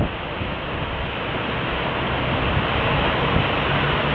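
Distant jet engines of a four-engined Boeing 747 running as it taxis onto the runway: a steady noise with a low, wavering rumble beneath it.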